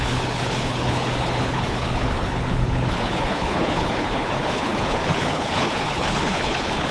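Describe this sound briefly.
Waves breaking and surf rushing in rough inlet water, with wind on the microphone.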